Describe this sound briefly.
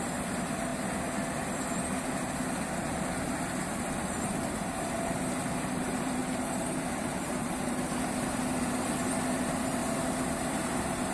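Case IH Axial-Flow 6150 combine harvester running under load while cutting and threshing triticale with its wide grain header. The engine and threshing machinery give a steady drone with a held hum, growing steadily louder as the combine comes closer.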